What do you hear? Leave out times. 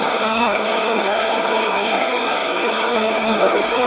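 Shortwave broadcast received on a Sony ICF-2001D portable: steady static hiss, with a sermon talk breaking through faintly in two crackly stretches.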